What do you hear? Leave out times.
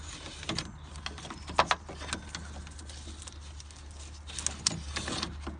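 Old rubber auxiliary drive belt being worked out of the engine bay by hand: scattered clicks, light knocks and rubbing as it catches on engine parts, over a steady low hum.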